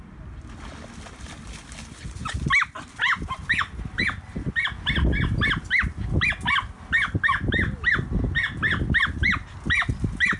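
Border Terriers barking in rapid high yaps, about three a second, starting a couple of seconds in, with low growling between the yaps: dogs at rough play.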